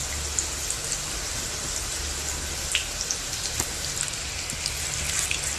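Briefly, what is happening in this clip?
Chicken chapli kababs shallow-frying in oil in a nonstick pan over a low flame: a gentle, steady sizzle dotted with small crackles and pops.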